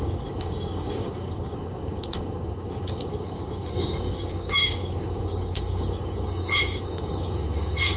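Coffee beans rattling and sliding in a small frying pan as it is shaken during roasting: three short rattles about a second apart in the second half, with a few sharp single clicks scattered between them, over a steady low rumble.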